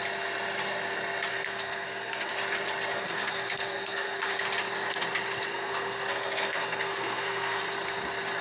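Brushless motor running steadily on a repaired 18-FET Lyen controller during its test run: a constant hum with a high whine over it, and scattered faint clicks.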